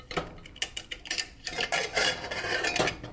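Metal cookware and utensil clatter: a run of clinks, knocks and scrapes from a pot and a spoon as a pot of cooked white kidney beans is checked, busiest a little past the middle.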